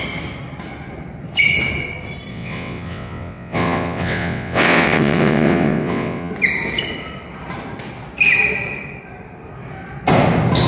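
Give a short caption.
Badminton rackets hitting a shuttlecock back and forth in a fast doubles drill.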